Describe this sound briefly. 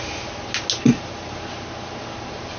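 Scattered clicks and knocks from a metal-cased test instrument being handled and turned onto its side.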